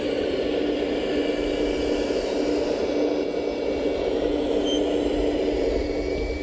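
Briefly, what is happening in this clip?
Hydraulic pump of a radio-controlled model Liebherr 970 SME excavator, running with a steady whir while the machine digs and loads. A thin high whine above it steps up and down in pitch a few times as the work changes.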